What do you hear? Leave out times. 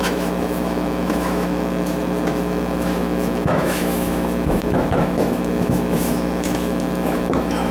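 Scattered light taps and clinks of metal cookie cutters and a metal baking sheet on a counter as cookies are cut from rolled dough, coming in small clusters over a steady electrical hum.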